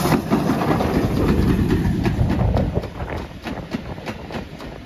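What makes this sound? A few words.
steam train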